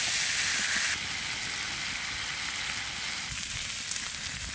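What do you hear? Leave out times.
Tomahawk ribeye steaks sizzling steadily on a hot stone slab over a wood fire. The hiss steps abruptly louder and softer several times.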